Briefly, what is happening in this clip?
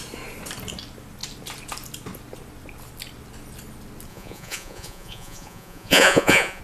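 Close-miked eating sounds: chewing with small wet mouth clicks.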